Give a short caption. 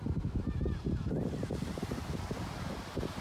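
Sea wind gusting against the microphone over small waves washing onto a beach.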